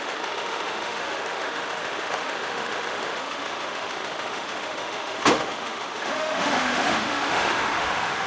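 Police jeep engine running steadily, with a single door slam about five and a half seconds in; the engine then grows louder for a couple of seconds and eases off again.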